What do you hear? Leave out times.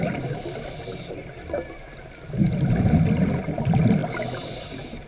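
Underwater.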